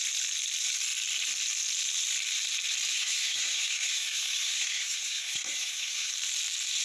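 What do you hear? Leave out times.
Bok choy sizzling steadily in a hot nonstick pan, with a few light clicks of metal tongs as the leaves are turned.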